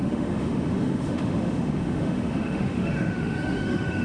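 Steady low rush and rumble of an Airbus A380's passenger cabin in cruise. About two and a half seconds in, a faint thin high tone joins it and holds.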